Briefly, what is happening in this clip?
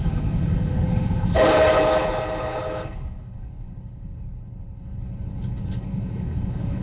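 Boston & Maine EMD F7A diesel locomotive 4266 heard from inside its cab, running steadily with a low engine rumble and a faint whine.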